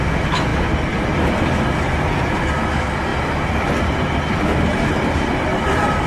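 Grain hopper wagons of a freight train rolling slowly past, a steady rumble of wheels on rail with a few faint clicks.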